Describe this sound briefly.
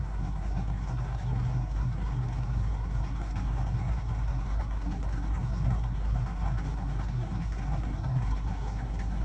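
Fox-body Ford Mustang's 289 V8, fitted with a single-plane Torker intake and a Holley 600 cfm carburettor, idling steadily with no revs, running after a cold start at about 10 °F.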